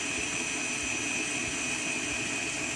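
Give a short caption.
Electric stand mixer running steadily with a high whine, its whisk beating egg whites into a meringue while hot pineapple syrup is poured in.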